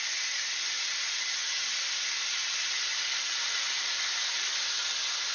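Chuck roast sizzling steadily in hot olive oil in a Dutch oven as teriyaki sauce is poured over it: an even hiss with no breaks.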